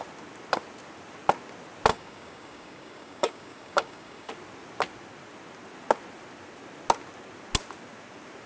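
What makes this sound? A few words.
hatchet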